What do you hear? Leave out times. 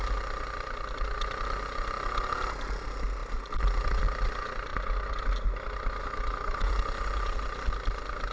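Go-kart engine running hard on track, heard from on board the kart, its pitch dipping and climbing again several times as the driver lifts off and accelerates through the corners.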